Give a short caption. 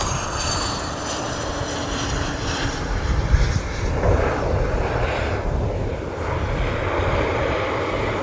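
Cessna Citation V business jet's twin Pratt & Whitney Canada JT15D turbofans whining on its landing approach.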